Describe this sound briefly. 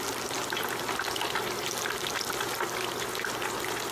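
Flour-and-cornmeal battered green tomato slices deep-frying in hot oil: a steady sizzle dotted with many small crackles and pops.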